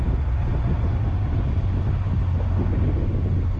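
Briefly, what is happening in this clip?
Motorcycle riding at a steady cruising speed: a constant low engine drone under rushing wind and road noise.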